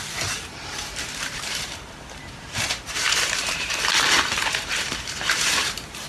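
Plastic crinkling and rustling in scattered bursts, with a sharp click about four seconds in: hands handling nylon cable ties and their plastic packaging while fastening wire-mesh panels together.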